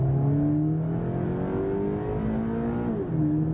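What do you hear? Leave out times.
2013 Subaru BRZ's 2.0-litre flat-four engine accelerating hard, its pitch climbing and dropping back again and again as it shifts up through the gears.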